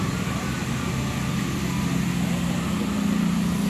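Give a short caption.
Road traffic passing along a roadside.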